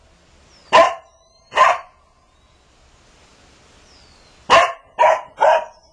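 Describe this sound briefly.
Border collie barking in short, sharp barks, about fourteen in all, some single and some in quick runs of two or three.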